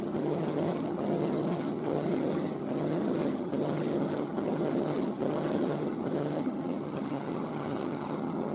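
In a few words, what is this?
train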